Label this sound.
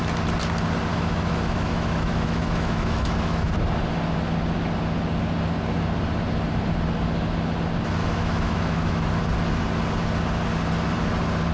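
engine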